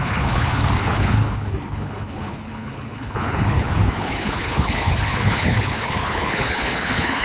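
Street traffic noise from cars on a nearby road, with an irregular low buffeting rumble on the microphone from about three and a half seconds in.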